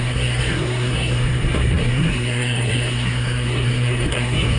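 Radio-controlled off-road race cars running on a dirt track, their motor pitch rising and falling as they accelerate and slow, over a steady low hum. A sharp click about four seconds in.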